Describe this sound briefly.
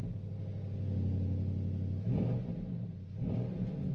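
Porsche Panamera GTS twin-turbo 4.0-litre V8.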